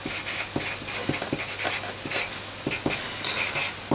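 Pencil writing on paper: faint, irregular scratching strokes and light ticks of the point as a line of algebra is written out.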